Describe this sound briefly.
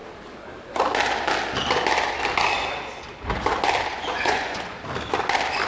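Squash rally: repeated sharp knocks of the ball off racquets and the court walls, mixed with the players' footsteps on the wooden court floor.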